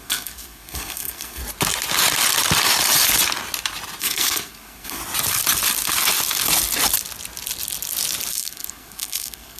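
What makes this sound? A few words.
packing paper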